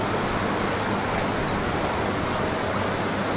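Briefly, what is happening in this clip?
A single short, sharp knock of a cricket ball arriving at the batting end just after a delivery, over a steady wind-like outdoor hiss with a faint, thin, high whine.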